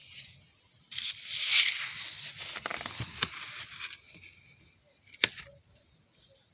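Stiff eco-printed watercolour paper pages rustling and crackling as they are handled and turned over for about three seconds, followed by one sharp tap.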